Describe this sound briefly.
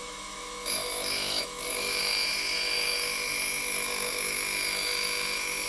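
Bench grinder with a diamond wheel running steadily with a hum, while a milling cutter's flute is fed against the wheel to grind its secondary clearance.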